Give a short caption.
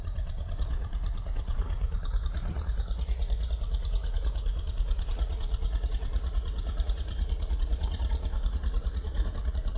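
Zetor tractor's diesel engine running cold just after a hard start in −23 °C frost. It runs steadily.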